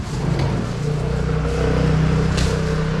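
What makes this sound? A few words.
vehicle engine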